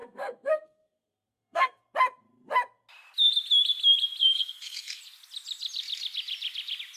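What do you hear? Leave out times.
Animal sounds in succession. First come short, sharp bark-like calls, mostly in pairs.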